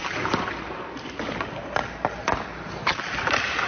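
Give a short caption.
Ice hockey shooting drill: a rapid, irregular series of sharp cracks and thuds as a stick slaps pucks and the pucks hit the goalie's pads, with scraping sounds between the hits.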